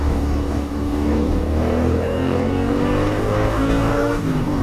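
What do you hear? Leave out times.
A Royal Enfield Interceptor 650's parallel-twin engine sounds through a Red Rooster full-system aftermarket exhaust while riding.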